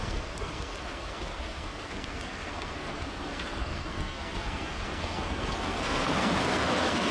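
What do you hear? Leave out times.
Sea waves washing over a rocky shore.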